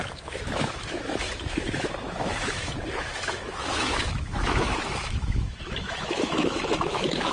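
Shallow water sloshing and splashing around wading boots and a bluefish held in the water by a lip gripper, in uneven surges. Wind rumbles on the microphone underneath.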